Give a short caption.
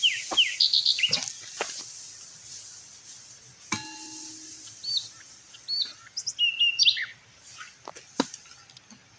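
Wild birds chirping and whistling in short scattered calls.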